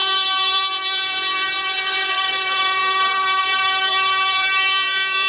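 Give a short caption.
A horn held down in one long, steady celebratory blast.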